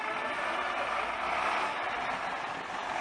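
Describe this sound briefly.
Fire engines setting off on an emergency call. Diesel truck engines run.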